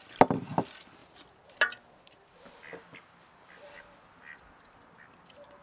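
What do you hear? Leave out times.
Cooking clatter of a large aluminium pot and a metal colander: scattered clicks and scrapes as chestnuts and boiled rice go into the pot.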